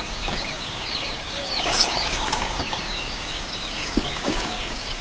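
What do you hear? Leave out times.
Dense chorus of many small birds, with overlapping short chirps and whistles.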